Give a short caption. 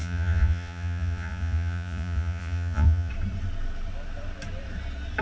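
Steady low rumble aboard a Stamas 31 Express sport-fishing boat, with a few short sharp knocks.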